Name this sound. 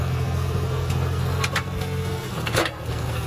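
construction machinery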